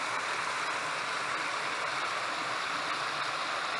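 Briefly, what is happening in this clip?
Water pouring over a concrete spillway and crashing into churning water below.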